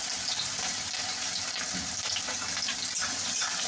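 Chopped onions sizzling in hot oil in a steel kadai: a steady high hiss with scattered crackles and pops, a few louder pops near the end.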